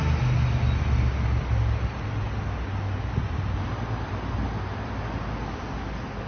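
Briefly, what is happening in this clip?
Road traffic.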